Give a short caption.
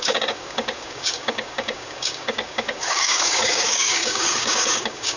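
Irregular light clicks and rubbing noises from handling a wristwatch with a metal bracelet, with a few louder rustling stretches.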